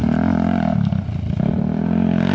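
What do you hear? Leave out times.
Yamaha YFZ 450 sport quad's single-cylinder four-stroke engine running hard as it is ridden, the revs rising and falling with the throttle.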